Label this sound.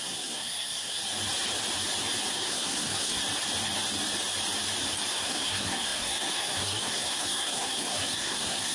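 hiss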